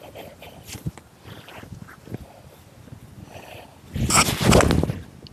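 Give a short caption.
A golf iron swung through and striking the ball off the tee: a brief swish.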